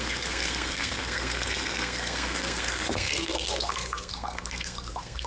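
Water running from a tap into a bathtub, faint and steady, then shut off about three seconds in, leaving a few drips.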